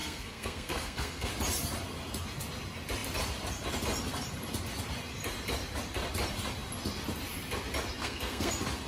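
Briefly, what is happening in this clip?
Container flat wagons of a freight train rolling past at close range: a steady low rumble with the wheels knocking over the rail joints again and again.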